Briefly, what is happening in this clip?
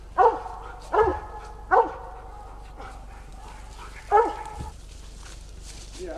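A squirrel dog barking treed, its bark telling the hunters a squirrel is up the tree.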